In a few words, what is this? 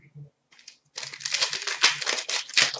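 card pack wrapper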